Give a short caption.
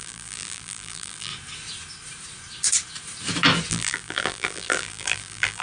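Light clicks, taps and knocks of a metal hand vise and a plywood stand being handled and fitted together on a wooden bench.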